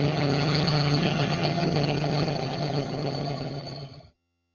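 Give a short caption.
Dodge Ram diesel race truck running at a low, steady idle as it rolls slowly along, with spectators' voices over it.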